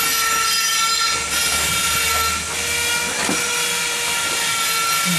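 Steady background hum with high whining tones, and a single sharp knock about three seconds in as the rotary hammer's barrel section is set onto its metal gearbox housing.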